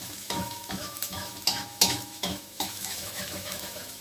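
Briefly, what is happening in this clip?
Wooden spatula stirring and scraping chopped shallots and garlic frying in a little oil in a metal wok, with sharp clacks against the pan in irregular runs over a light sizzle. The aromatics are being sautéed until fragrant and turning golden.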